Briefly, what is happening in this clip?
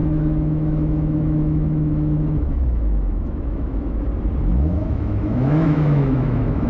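1987 Alfa Romeo Spider 2000's twin-cam four-cylinder engine running through a rear straight pipe that replaces the back muffler, with the cat and one muffler still in place.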